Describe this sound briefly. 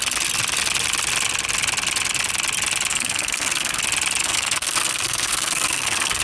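Homemade two-cylinder solenoid engine running fast: a steady, rapid clatter of its plungers being snapped in and out of the copper coils.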